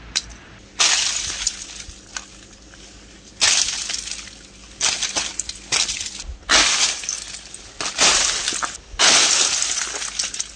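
Freezing-rain glaze ice cracking and shattering: about ten sharp, glassy cracks at uneven intervals, each followed by a brief tinkle of breaking ice.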